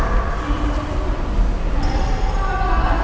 pirmasens, dynamikum, aufgang und foyer unter glasdach
mittags im foyer einer umgebauten ehemaligen schuhfabrik - jetzt science center dynamikum, eine schülergruppe verlässt die ausstellung über einen langen treppenaufgang unter einem grossen glasdach
soundmap d
social ambiences/ listen to the people - in & outdoor nearfield recordings